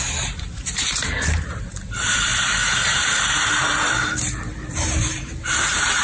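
Breath blown through a plastic drinking straw onto wet acrylic paint, a faint hissing puff lasting a couple of seconds, then another near the end. The blowing pushes the cell activator out over the colours to form cells.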